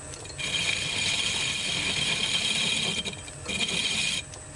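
Metal lathe turning the flange off a 1930s Sturmey-Archer K three-speed hub shell, the machine's drive running steadily underneath. The tool is taking a light cut of about a tenth of a millimetre, a high metallic ringing hiss that starts about half a second in, breaks off just after three seconds, and comes back for under a second near the end.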